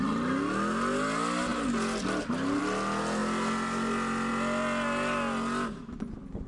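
Cammed 4.8-litre V8 pickup engine accelerating hard at full throttle, heard from inside the cab: the pitch climbs steeply, drops briefly twice around one and a half to two and a half seconds in as it shifts gears, then holds high and winds down as the driver lets off near the end.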